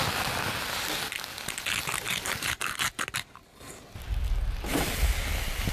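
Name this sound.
sizzling vegetables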